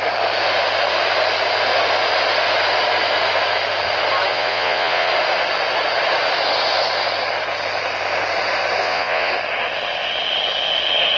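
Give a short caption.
Steady static hiss from the speaker of a Midland handheld NOAA weather radio.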